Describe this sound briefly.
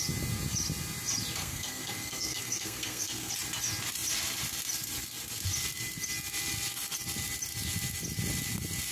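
Stick welding arc crackling and sizzling steadily as an electrode is run along a steel truck step.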